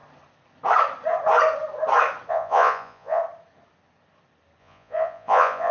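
Old English bulldogs barking loudly: a quick run of about eight barks, a pause of a second and a half, then four more barks in a row.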